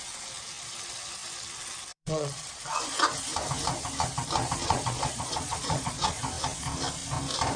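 Kabab pieces sizzling in hot oil and masala in a wok. About two seconds in, after a very short break in the sound, a spatula starts stirring and scraping the pieces around the wok in quick repeated strokes over the sizzle.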